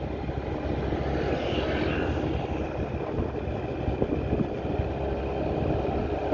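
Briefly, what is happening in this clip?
Motorbike running at low speed while ridden through slow street traffic, its engine noise mixed with the sound of passing cars.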